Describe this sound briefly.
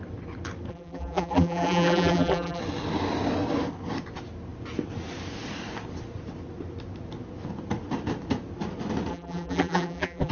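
Utility knife slitting the packing tape on a cardboard shipping box: scratchy scraping strokes with scattered clicks and knocks from the cardboard.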